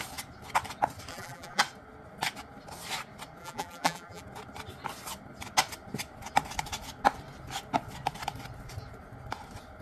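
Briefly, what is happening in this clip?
Spatula stirring and scraping cookie dough in a mixing bowl, folding flour into creamed butter and sugar.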